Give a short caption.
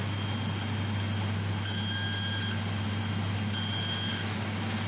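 CNC laser cutting machine running while it cuts: a steady mechanical drone.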